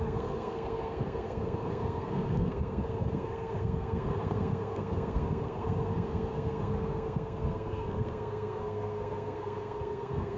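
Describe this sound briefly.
Kugoo M3 Pro electric scooter riding at a steady speed: a steady motor whine with wind buffeting the microphone and a rumble from the tyres on the road.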